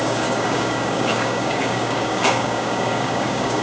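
Steady background hiss with one short, sharp click about two and a half seconds in and a fainter tick a little over a second in.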